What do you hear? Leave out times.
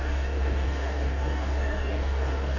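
Steady drone of a C-130H's four Allison T56 turboprop engines heard from inside the aircraft, with a strong deep hum underneath.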